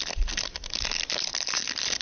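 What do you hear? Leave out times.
Foil wrapper of a baseball card pack being torn open and crinkled by hand.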